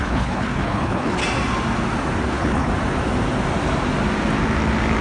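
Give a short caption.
Steady city street traffic noise, a low rumble of vehicles.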